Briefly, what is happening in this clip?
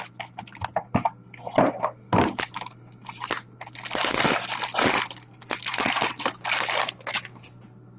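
A sealed box of Upper Deck Engrained hockey cards being opened by hand: packaging crackling and tearing in several bursts, with sharp clicks in between.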